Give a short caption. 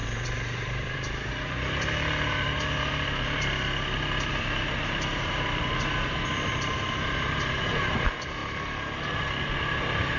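Suzuki KingQuad 750 ATV engine running steadily at a cruise.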